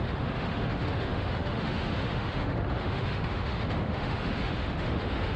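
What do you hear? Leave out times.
Heavy, steady wind buffeting on the microphone of a camera on a moving motorcycle, with the motorcycle's road noise underneath.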